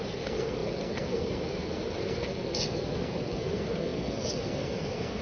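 Steady rushing of water pouring through a weir's sluice gate, with a brief sharp tap about two and a half seconds in.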